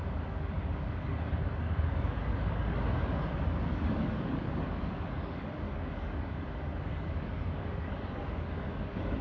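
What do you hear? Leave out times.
Autorack freight cars rolling past at a grade crossing: a steady rumble of steel wheels on rail, heaviest in the low end, with no let-up.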